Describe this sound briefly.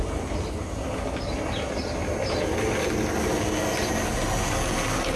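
00 gauge model tank locomotive running on its track: a small electric motor whirring.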